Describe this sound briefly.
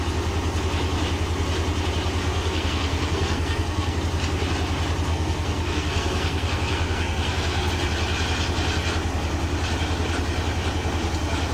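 Tractor engine running steadily at an even idle.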